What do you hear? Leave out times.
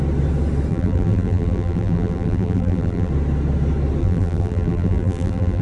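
2011 Orion VII 3G transit bus's Cummins ISL9 inline-six diesel running, heard aboard the bus.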